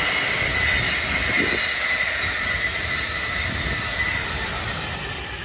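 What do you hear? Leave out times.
Amtrak Acela trainset passing at speed: a rush and rumble of wheels on rail that builds, holds.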